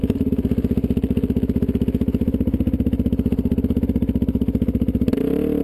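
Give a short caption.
Dirt bike engine running hard along a trail, its revs rising and falling with the throttle.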